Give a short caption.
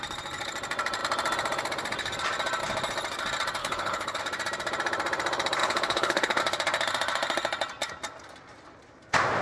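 Hydraulic breaker on a remote-controlled demolition machine hammering concrete in rapid strokes. It works in long runs that stop and restart a few times, with several louder single knocks.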